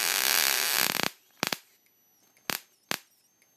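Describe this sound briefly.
High-voltage arc from a homemade flyback-transformer supply with a capacitor in circuit, discharging to a xenon flash tube's electrode.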